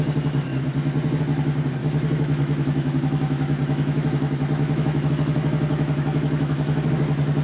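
Turbocharged 2.0-litre four-cylinder engine of a Renault 21 Turbo 4x4 SuperTourisme race car idling steadily, with a lumpy, pulsing beat.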